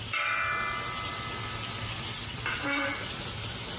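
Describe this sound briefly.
Wagyu burger patties sizzling in a hot discada while a metal spatula scrapes under them to flip them.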